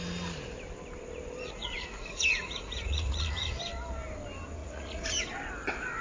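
Small birds chirping and calling against a quiet rural background, with a quick run of repeated high notes about two and a half seconds in and more chirps near the end. A low steady hum at the start stops about half a second in.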